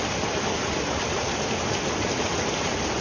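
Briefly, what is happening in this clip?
Steady, even rushing of running water, like irrigation water flowing along a field channel.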